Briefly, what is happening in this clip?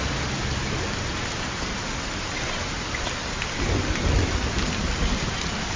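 Steady rain falling on a wet street.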